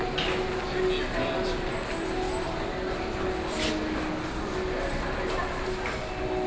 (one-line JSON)
{"title": "ESLITE SPECTRUM SONGYAN STORE - soundwalk", "date": "2013-09-10 14:26:00", "description": "ESLITE SPECTRUM SONGYAN STORE, Sony PCM D50 + Soundman OKM II", "latitude": "25.04", "longitude": "121.56", "altitude": "9", "timezone": "Asia/Taipei"}